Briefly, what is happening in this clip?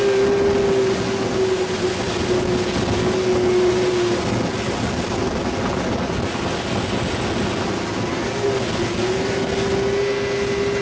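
Old Polaris two-stroke snowmobile engine held at high, steady revs to keep the sled skimming across open river water, over a constant rushing noise.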